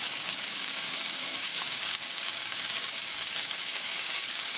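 Chicken pieces browning in hot oil in a frying pan, a steady sizzle. It drops out for an instant just after the start.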